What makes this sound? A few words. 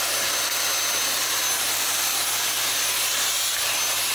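vacuum cleaner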